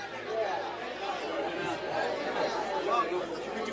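Crowd chatter in a bar between songs: many overlapping, indistinct voices. A low held note dies away about a second in.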